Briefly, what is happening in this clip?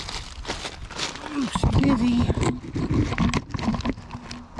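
Footsteps on a pebble and shingle riverbank, a quick run of irregular steps over loose stones.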